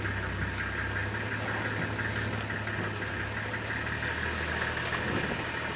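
Safari vehicle's engine running steadily, a low hum with a rough haze of noise over it.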